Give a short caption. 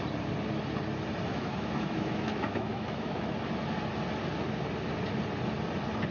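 Diesel engines of heavy earth-moving machines, a backhoe loader and a Kobelco SK200 crawler excavator, running steadily, with frequent metal clanks and rattles.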